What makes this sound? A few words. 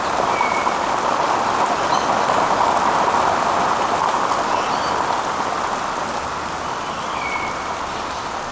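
rain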